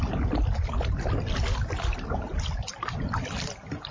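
Kayak paddle strokes in shallow water: the blade dipping and splashing, with water dripping in short irregular splashes, over a low rumble of wind on the microphone.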